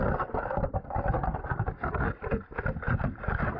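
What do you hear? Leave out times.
Water churning and bubbling, heard from an underwater camera beneath the ice as a hand ice auger bores through.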